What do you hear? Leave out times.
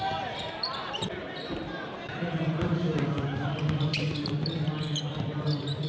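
Basketball being dribbled on a hardwood gym floor amid the chatter of a crowd of voices.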